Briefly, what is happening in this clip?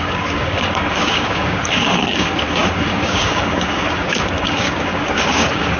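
Hands handling a fabric backpack: zippers being pulled and the polyester fabric rustling and scraping, in short strokes at irregular intervals over a steady background hiss.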